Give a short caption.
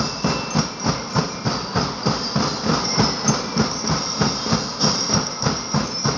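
Street-dance drumming.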